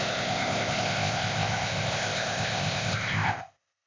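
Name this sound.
tractor engine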